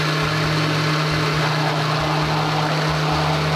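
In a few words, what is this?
blender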